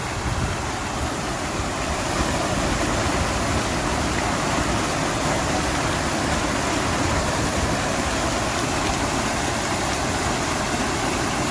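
Fountain jets splashing into a pool basin: a steady rush of falling water that stops abruptly at the very end.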